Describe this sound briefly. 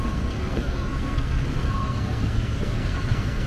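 Steady low rumble of distant city traffic.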